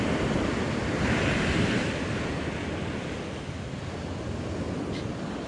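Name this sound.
ocean surf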